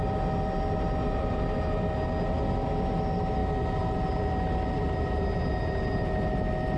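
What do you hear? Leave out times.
Bell 206 JetRanger helicopter heard from inside the cockpit: the steady whine of its Allison 250 turboshaft turbine over the low rumble of the rotor. The whine's pitch shifts slightly.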